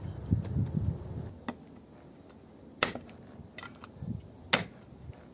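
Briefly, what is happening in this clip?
Water from a garden hose running into a plastic basin as a lamb head is rinsed.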